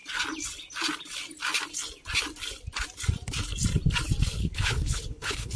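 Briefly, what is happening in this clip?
Milk squirting from a cow's teats into a steel pot during hand milking.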